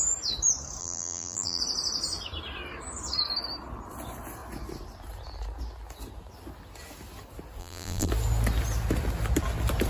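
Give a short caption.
Small birds singing in short, high chirping phrases, several times over.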